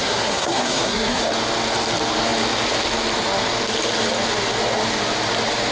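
Steady background hum and hiss, with a couple of faint clicks about half a second in and again just under one and a half seconds in.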